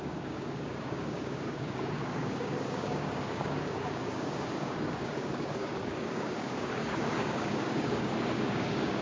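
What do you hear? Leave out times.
Water rushing and splashing along a sailboat's hull and wake as it moves through calm water, with some wind on the microphone.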